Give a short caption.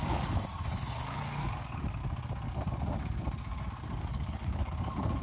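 Yamaha WR450F dirt bike's single-cylinder four-stroke engine running at low revs, the throttle opening and closing unevenly as the bike is eased through a muddy pool.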